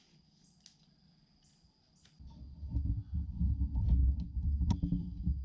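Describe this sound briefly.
Blue painter's tape being handled and wrapped onto a bicycle frame: a few faint clicks and rustles over a faint steady high whine.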